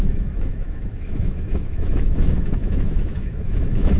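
Long-haul truck driving: steady low rumble of engine and tyres on rough patched asphalt, with a thump about four seconds in.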